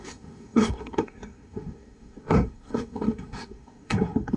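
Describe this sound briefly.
Fingers working a wire's push-on connector onto a Peco point motor under a wooden baseboard: scattered small clicks and rubbing.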